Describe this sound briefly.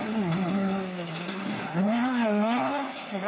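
Off-road rally buggies racing flat out on dirt stages. Their engines rev up and drop back repeatedly through the gears over several passes, which end in abrupt cuts from one car to the next.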